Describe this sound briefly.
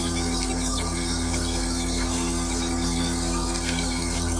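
Low, steady electrical mains hum with faint hiss.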